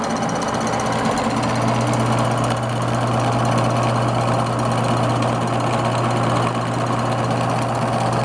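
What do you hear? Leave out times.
Ono Food Machinery OFM-1007 white-leek slicer running on a test run: its electric motor drives the rows of circular slicing blades with a steady, loud mechanical hum.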